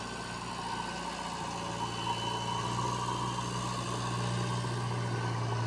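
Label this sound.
backhoe loader engine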